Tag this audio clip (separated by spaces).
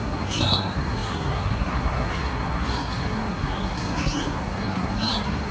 atmos atmosphere birds nature outside